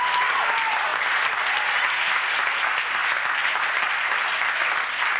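Audience applauding steadily: dense, continuous clapping from a crowd.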